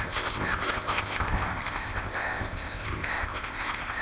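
Mountain bike descending a loose, stony trail at speed: tyres crunching over gravel and rocks, with the bike rattling in quick clicks and wind rumbling on the helmet camera's microphone.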